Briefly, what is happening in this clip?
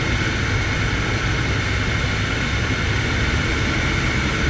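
Air Tractor 502 crop duster's Pratt & Whitney PT6A turboprop engine and propeller running steadily in flight, heard from inside the cockpit. A constant high turbine whine sits over a low propeller drone.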